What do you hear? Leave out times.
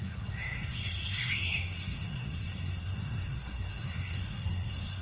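Birds chirping in short, high calls scattered throughout, some sliding down in pitch, over a steady high insect drone and a steady low rumble.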